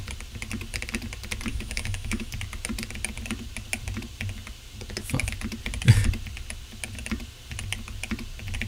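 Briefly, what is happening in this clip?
Continuous fast typing, at about 79 words a minute, on a mechanical keyboard with lubed and filmed Holy Panda tactile switches, Durock V2 stabilised spacebar and a foam-modded case.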